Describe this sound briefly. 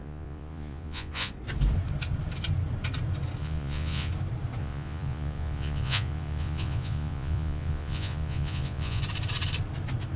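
Scattered metallic clinks and scrapes of bolts and nuts being fitted and snugged down on an electric motor's mounting base on an air compressor, over a steady low hum.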